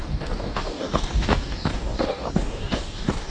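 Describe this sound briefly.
A runner's footsteps on a packed dirt forest path in a quick, steady rhythm, with his breathing, and birds chirping now and then.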